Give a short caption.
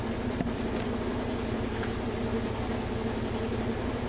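Washing machine on a long spin cycle, making a steady mechanical drone with a constant hum.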